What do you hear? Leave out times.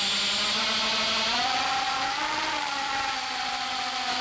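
FPV freestyle quadcopter's brushless motors and propellers, heard on board: a buzzing whine that rises and falls with the throttle, with several sharp surges in pitch over a steady rush of air.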